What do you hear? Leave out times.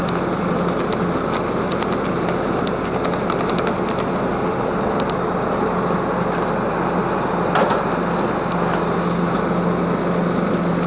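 Small engine running steadily at constant speed, a continuous drone with no change in pitch.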